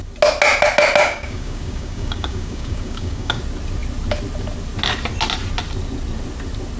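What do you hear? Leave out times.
Dead-blow mallet striking a wooden dowel rammer to pack powdered delay mix (potassium nitrate and sugar slowed with baking soda) into a PVC rocket-motor tube.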